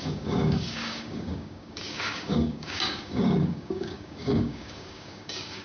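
Risen bread dough being scraped and worked by hand out of a stainless-steel stand-mixer bowl: several dull rubbing knocks and scrapes against the metal, spread over about five seconds.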